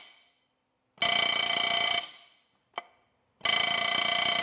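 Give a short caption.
Chicago Pneumatic CP717 air hammer hammering a chisel against a stuck tractor clutch assembly, the struck metal ringing in several steady pitches. A few short trigger pulls come first.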